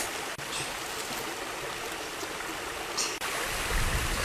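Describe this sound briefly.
A stream rushes steadily.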